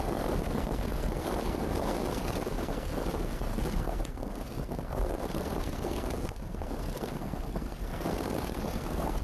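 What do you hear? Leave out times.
Wind buffeting the microphone of a kite-borne camera: a steady, gusting low rumble, with three sharp clicks along the way.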